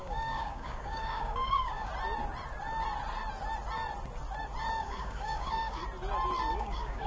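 A large flock of common cranes calling, many short calls overlapping into a continuous chorus, each call rising and falling in pitch.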